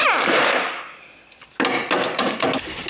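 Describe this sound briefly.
Pneumatic impact wrench undoing a 16 mm transmission mount bolt, in bursts.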